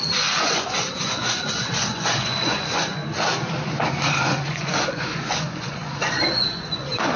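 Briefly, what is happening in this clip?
A steel trowel scraping and raking grooves through a wet cement mortar bed laid for setting a granite slab. It makes a string of short, irregular scrapes.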